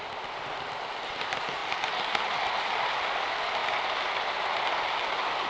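Model train running along the track: a steady rolling whirr of the locomotive and coach wheels on the rails, growing louder about a second in as the train comes past, with a few light clicks.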